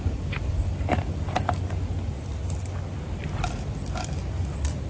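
Handling noise of a small plastic bottle and a plastic bag: a few scattered light clicks and rustles over a steady low rumble.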